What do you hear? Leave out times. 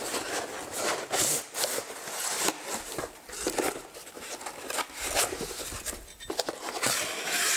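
Cardboard box being opened and unpacked: flaps and cardboard inserts scraping, rustling and crackling as they are pulled apart and out.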